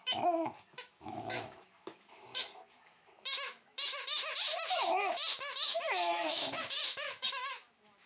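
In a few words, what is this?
squeaky toy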